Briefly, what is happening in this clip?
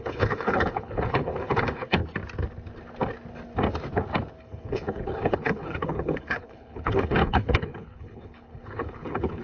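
Underwater sound picked up by a camera sitting in a wire crab trap: dense, irregular crackling and knocking of the water and trap, with a faint low hum that comes and goes.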